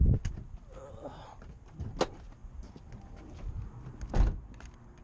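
Car door being handled: the outside handle and latch click as the driver's door of a 1994 Acura Integra is pulled open, followed by several more sharp clicks and thumps over a few seconds.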